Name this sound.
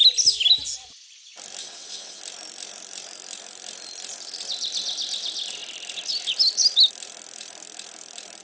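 bicycle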